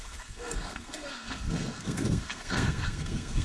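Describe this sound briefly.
Mountain bike rolling fast down a concrete path: steady tyre rumble and wind noise.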